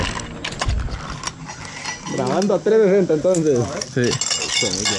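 Metal clicks and clinks of a zip-line pulley trolley and its clips being handled at the harness, with a person's voice in the second half.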